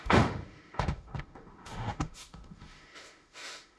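Aerosol can of Liquid Wrench penetrating oil sprayed in a series of short hisses, the loudest about a third of a second in. The oil is going onto a forend nut that is rusted on and too tight to turn.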